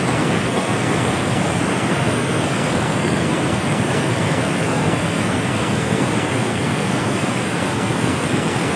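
Waterfall rapids of a fast-flowing river rushing over rocks: a dense, steady rush of water. It cuts to silence for a fraction of a second near the end, then resumes.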